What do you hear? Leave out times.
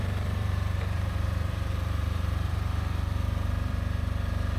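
A loud, steady low machine drone with a fast even pulse, like a running engine. It is loud enough to make talk hard to understand.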